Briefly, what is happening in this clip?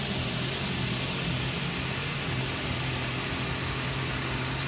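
Case Light Super Stock pulling tractor's engine at full throttle under load.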